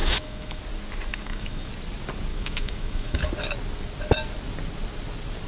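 Campfire coals crackling briefly, then after a cut faint scattered clicks and taps of hands seasoning meat in a steel pot, with one sharp click about four seconds in.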